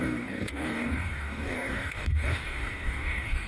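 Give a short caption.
Dirt bike engine revving up and down as the bike is ridden hard along a rough trail, heard from on the bike.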